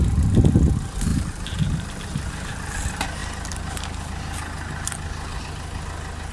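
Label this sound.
car engine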